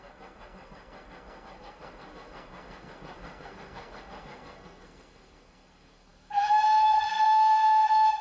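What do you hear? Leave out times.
Steam locomotive 4930 'Hagley Hall', a GWR Hall class 4-6-0, working towards the crossing with a steady beat of exhaust chuffs that grows slowly louder.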